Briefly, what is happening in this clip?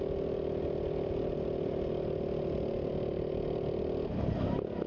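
Rental go-kart engine running on the track, heard from on board. Its note slowly rises and falls.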